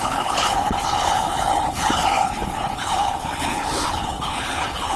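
Milk squirting from a Red Sindhi cow's teats into a plastic bucket during hand-milking: repeated short hissing squirts, with a sharp click about a second in.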